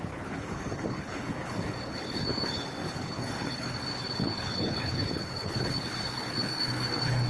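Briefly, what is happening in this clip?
Train wheels rolling slowly over rail joints, a steady rumble with scattered clicks.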